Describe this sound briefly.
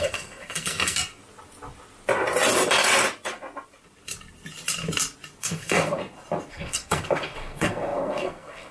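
Hand blender parts being handled on a kitchen counter: metal whisk attachments clinking and the plastic beaker and blender body knocking as they are taken out and set down, with the power cord rustling.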